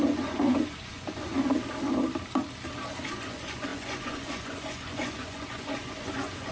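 Garlic-ginger and tomato paste sizzling in hot oil in a large aluminium stockpot while a long metal spoon stirs and scrapes through it, with one sharp knock a little under two and a half seconds in.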